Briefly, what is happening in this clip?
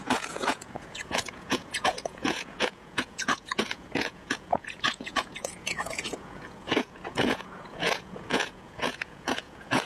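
Close crunching and chewing of shaved ice coated in matcha, a dense run of rapid crisp crackles, with a metal spoon scraping the plastic tub now and then.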